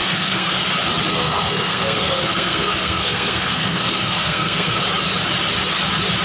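Chicken frying in a wide pan of hot oil: a steady, even sizzle, with a low steady hum beneath it.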